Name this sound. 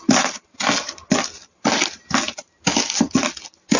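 snack crunching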